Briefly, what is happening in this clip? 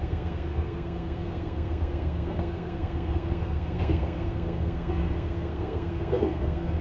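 Meitetsu 5000 series electric train heard from inside the car, running at a steady speed: wheel and track rumble under a steady motor whine from its field-chopper-controlled traction motors.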